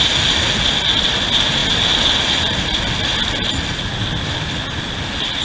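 Steady outdoor beach noise: a low rumble of wind and surf on the microphone, with a thin, steady high-pitched hiss over it.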